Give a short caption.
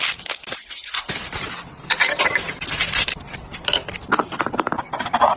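Close handling noises of unpacking: taps, clicks and scrapes of objects being picked up and set down, between bursts of rustling packaging.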